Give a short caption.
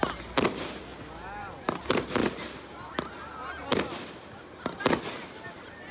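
Fireworks display.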